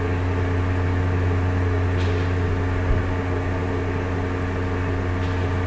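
Steady low background hum with several fixed tones above it, with one small knock about three seconds in.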